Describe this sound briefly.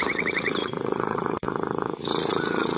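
Domestic cat purring loudly and steadily at close range.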